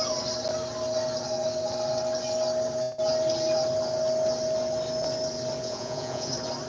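Steady high chirring of night insects over a steady low hum, with a brief dropout in the sound about three seconds in.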